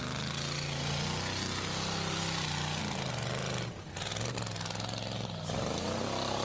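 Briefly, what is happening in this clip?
Lifted 4x4 truck's engine revving hard as it churns through deep mud, its pitch rising and falling, with the spinning tires throwing mud.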